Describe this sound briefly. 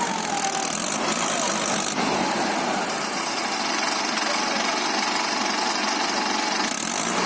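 Mahindra 555 DI tractor's diesel engine running under load as it strains to pull a brick-loaded trailer with its rear wheels sunk in mud, with voices over it.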